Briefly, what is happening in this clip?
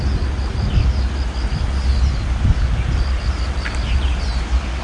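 Wind rumbling on the microphone outdoors, with small birds chirping.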